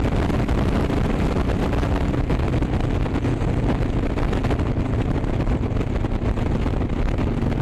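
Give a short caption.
Harley-Davidson Sportster Iron 883's air-cooled V-twin engine running steadily at cruising speed, with wind rushing over the microphone.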